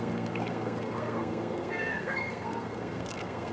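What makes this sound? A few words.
birds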